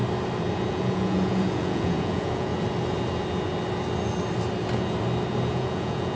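A steady mechanical hum with hiss, a continuous drone like a fan or air conditioner running, unchanging throughout.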